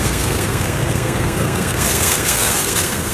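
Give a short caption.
Steady street noise.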